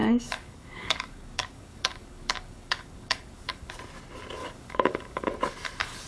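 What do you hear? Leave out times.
Fingers tapping on the textured cover of a hardcover book.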